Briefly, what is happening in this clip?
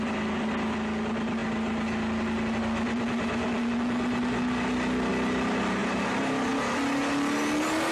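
Pickup truck engine running hard on a chassis dynamometer during a dyno pull, a loud, steady drone.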